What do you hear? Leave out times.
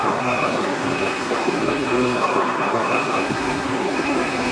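Hoover WindTunnel bagless upright vacuum running on carpet: a steady motor whine with a high tone, swelling and easing as it is pushed back and forth.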